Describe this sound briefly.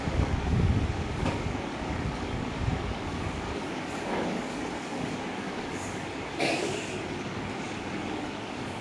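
Steady rushing room noise in a computer lab.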